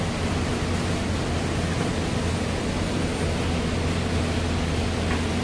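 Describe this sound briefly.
Diesel excavator engine running steadily under work.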